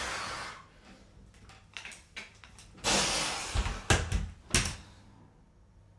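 Two short hissing bursts about three seconds apart, followed by a quick run of four or five knocks and clatters from the metal walking frame being swung down and gripped.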